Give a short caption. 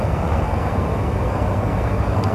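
Steady low rumble of traffic on an elevated highway overhead, with a constant low hum underneath.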